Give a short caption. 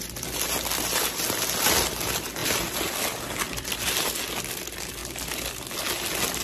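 Packaging crinkling and rustling as a product is unwrapped by hand.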